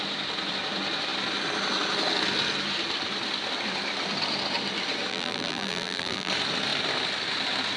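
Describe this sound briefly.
Electric model train running around the track: a steady whirr of its small motor and the rolling of its wheels on the rails.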